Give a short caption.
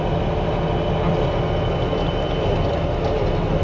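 Loader engine running steadily, heard from inside the cab, as the raised bucket of silage is slowly tipped into a feed mixer; a faint steady high tone runs through it.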